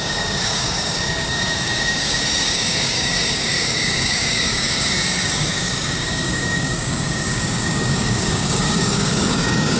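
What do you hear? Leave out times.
F-16 fighter jet engines on a runway during takeoffs: a continuous jet rumble with a steady high turbine whine.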